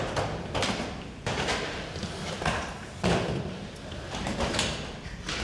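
Skateboard wheels rolling over indoor wooden ramps, with a series of sharp thuds and slaps from boards hitting and landing on the ramp surfaces.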